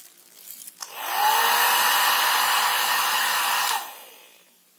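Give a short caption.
Nova 1000 W hair dryer switched on.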